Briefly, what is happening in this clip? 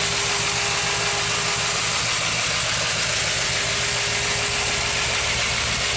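A 454 cubic-inch V8 with tri-power carburettors idling steadily.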